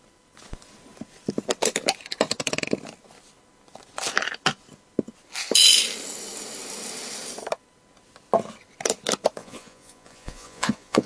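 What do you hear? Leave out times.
Plastic snack packaging crinkling and being torn open, with many short clicks and taps as dried chicken and duck jerky strips are handled and set into a clear plastic storage container.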